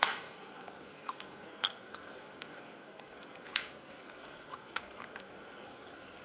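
Snap clips of a Samsung Series 3 (NP350U2B) ultrabook's bottom cover popping loose as a flathead screwdriver pries along the seam: sharp pops, the loudest just after the start and at about four seconds, with smaller clicks and ticks between. The pops are expected and mean the case is being opened correctly, not broken.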